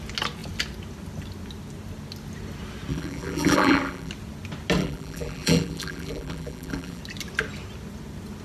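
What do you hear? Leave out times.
Scattered drips and small splashes of hot water and the soft squish of warm mozzarella curd being worked by hand and handled with a slotted spoon in a pot of hot water. A few sharper clicks and knocks come through.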